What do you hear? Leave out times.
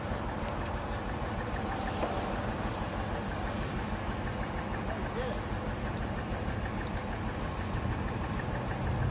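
Car engine idling steadily.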